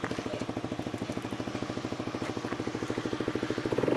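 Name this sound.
ATV engine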